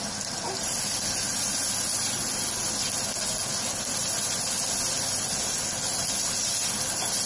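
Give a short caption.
Aubergine slices sizzling steadily in hot oil in a frying pan, with a spatula now and then moving and turning them.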